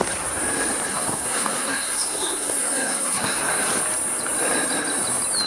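An insect's steady, high-pitched buzz starts just after the beginning and cuts off near the end, with a few short bird chirps over it.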